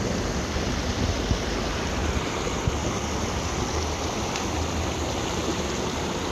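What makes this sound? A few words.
stream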